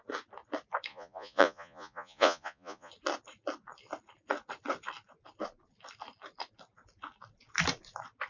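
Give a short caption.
Close-miked eating of rice with stink beans and boiled vegetables: crunching bites and wet chewing, many quick strokes in a row, with a few louder crunches.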